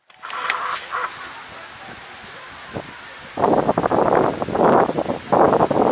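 Fowl clucking and calling in a dense run of short calls that starts a little past halfway through, after a quieter stretch.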